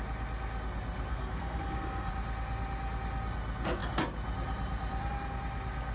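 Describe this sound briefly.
Sterling L7500 grapple truck running steadily while its hydraulic knuckle-boom grapple is worked.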